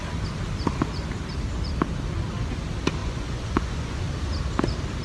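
Tennis rally: sharp pops of the ball off rackets and the court, about one a second. A bird chirps in two quick runs of short high notes, early on and near the end.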